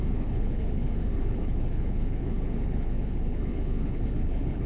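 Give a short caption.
Idling motor-vehicle engines give a steady low rumble.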